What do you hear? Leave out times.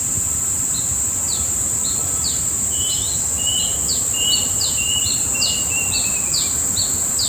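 Tropical forest ambience: a steady, high-pitched insect drone under a songbird singing long runs of quick high notes mixed with lower falling slurs, in two bouts with a pause between them.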